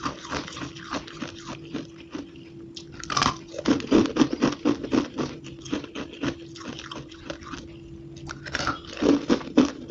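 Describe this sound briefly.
Fluffy frozen ice chunks being bitten and chewed, crisp crunching in repeated rapid bursts with short pauses between bites, the audio sped up to double speed. A faint steady hum runs underneath.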